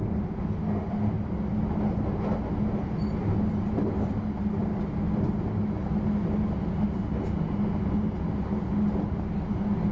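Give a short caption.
Interior running sound of a JR West 321 series electric multiple unit travelling at speed: a steady low rumble of wheels on rail heard inside the carriage.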